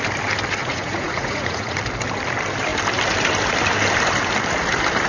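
A dense shoal of ornamental pond fish feeding at the surface, a steady wash of many small splashes and slurps as they jostle for food.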